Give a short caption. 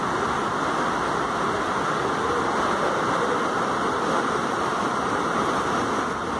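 Torrential rain and rushing floodwater.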